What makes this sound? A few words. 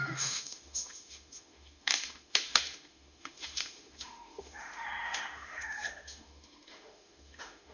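rooster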